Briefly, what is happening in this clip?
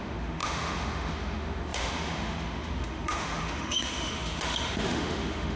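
Badminton doubles rally.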